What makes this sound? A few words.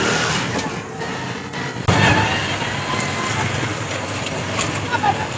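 motorcycle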